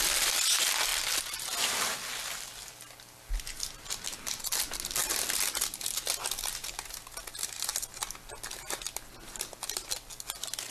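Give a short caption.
A foil trading-card pack being torn open by gloved hands, its wrapper crinkling and tearing.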